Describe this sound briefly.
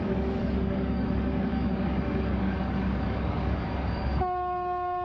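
Two class 120 diesel locomotives working hard under load with a freight train, their 14D40 two-stroke V12 engines giving a low, pulsing throb.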